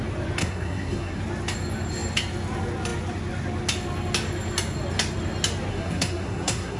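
Sharp knocks and clicks, irregular and a few a second, coming closer together in the second half, over a steady low hum of the shop.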